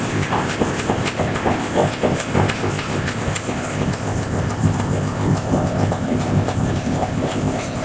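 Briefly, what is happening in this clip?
Automatic carton folder-gluer running with corrugated cartons going through: a steady mechanical clatter with many rapid fine clicks.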